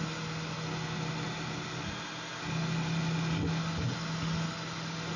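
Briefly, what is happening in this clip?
3D printer running a print: the print head's stepper motors whir as it moves, over a steady fan hum, with a low tone that swells and eases as the moves change and a few faint clicks.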